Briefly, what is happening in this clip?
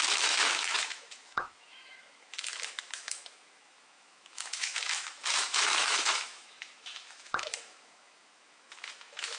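Plastic zip-lock bags of baby clothes and towels crinkling as they are handled and packed into a suitcase, in several separate bursts, with a few short sharp clicks.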